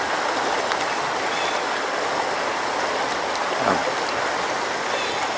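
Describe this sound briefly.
Steady rushing of flowing stream water feeding a waterfall.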